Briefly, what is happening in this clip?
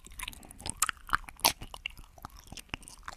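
Close-up chewing of gummy jelly candies right at a binaural ear-shaped microphone: wet, sticky mouth sounds with many small irregular clicks and smacks.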